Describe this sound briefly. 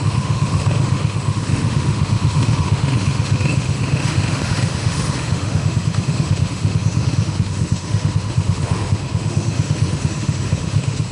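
Small motorcycle engines running, first idling with a fast, even throb.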